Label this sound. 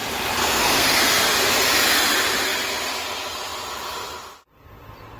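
train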